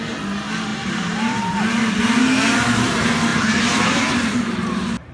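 Racing snowmobiles under full throttle, a steady high engine buzz that grows louder as they come nearer, then cuts off suddenly near the end.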